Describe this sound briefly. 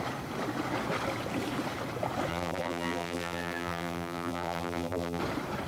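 Choppy river water splashing and slapping under a steady rush of wind and water, with several sharper splashes.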